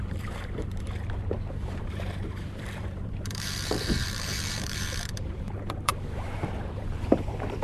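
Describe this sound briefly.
Water sloshing against a fishing kayak's hull with wind on the microphone, over a steady low hum.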